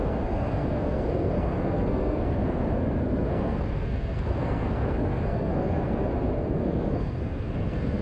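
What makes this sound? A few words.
wind noise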